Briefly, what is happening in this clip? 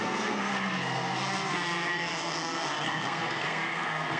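Several go-kart engines racing around a track, their pitch rising and falling again and again as the karts accelerate and slow through the corners. The engines overlap throughout.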